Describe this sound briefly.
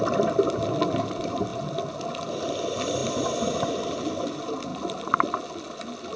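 Scuba diver's regulator heard underwater.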